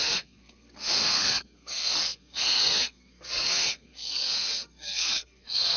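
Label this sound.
barn owl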